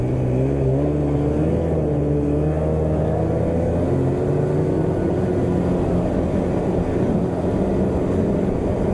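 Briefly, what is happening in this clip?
Two-stroke snowmobile engine under way.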